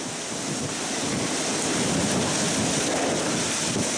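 Thunderstorm of heavy rain and gusting wind, with the wind buffeting the microphone. It grows louder over the first two seconds, then holds steady.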